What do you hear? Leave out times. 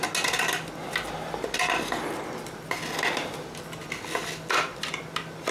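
Scattered light scrapes and sharp clicks of PVC pipe parts and a hand saw being handled. The saw blade scrapes burrs off the freshly cut edge of a 3/4-inch PVC pipe.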